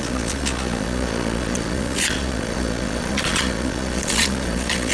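2022 Topps Update baseball cards flipped through by hand, each card slid off the front of a stack to the back: faint, scattered flicks and clicks of card stock, one a little louder a bit over one and a half seconds in, over a low steady hum.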